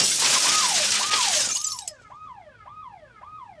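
A car's side window smashed, glass shattering loudly for over a second, then a car alarm going off in a repeating wail, a quick rise and falling sweep about twice a second.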